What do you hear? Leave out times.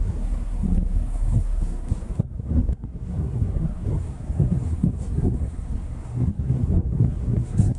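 Wind buffeting the camera's microphone: an uneven, gusting low rumble that rises and falls irregularly.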